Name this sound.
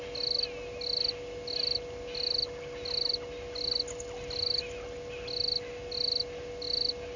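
insect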